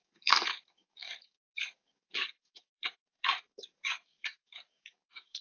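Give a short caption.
A person chewing crispy fried chicken close to the microphone.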